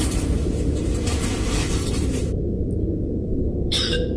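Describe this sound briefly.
Hospital-ward ambience: a steady low room hum.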